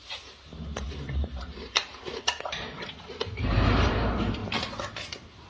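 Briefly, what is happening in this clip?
Gorilla eating a red bell pepper: scattered wet mouth clicks and crunches.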